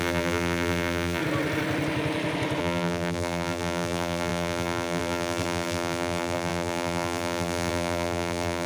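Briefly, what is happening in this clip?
Small engine idling steadily, an even hum with a fast low pulse that holds without change.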